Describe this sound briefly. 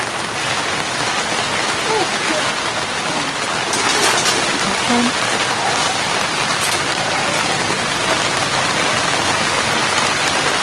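Steady hiss of light rain falling on leaves and ground.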